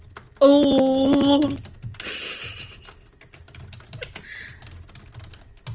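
Rapid typing on a computer keyboard, a steady run of key clicks. About half a second in, a woman's voice sounds loudly for about a second over the typing.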